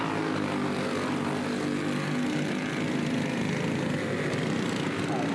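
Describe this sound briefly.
A pack of dirt-track karts with small four-stroke single-cylinder clone engines racing together. The engines wail continuously, their pitch rising and falling as the karts pass and go through the turns.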